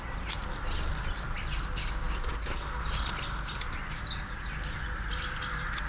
Luttons, UK - bird feeder soundscape ...
bird feeder soundscape ... SASS ... bird calls from ... robin ... house sparrow ... starling ... collared dove ... crow ... great tit ... blue tit ...wood pigeon ... dunnock ... rook ... background noise ...
Malton, UK